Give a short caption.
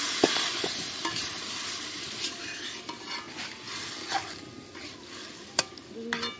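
Cauliflower curry sizzling in a metal wok over a fire.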